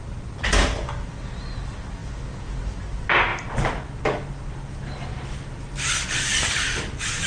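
A few sharp clicks and knocks as a LEGO Mindstorms NXT robot is handled and the buttons on its brick are pressed. About five and a half seconds in, a high hissing whir starts, broken by short gaps: the robot's motors starting up as its program runs.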